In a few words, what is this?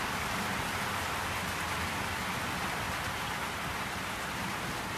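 rain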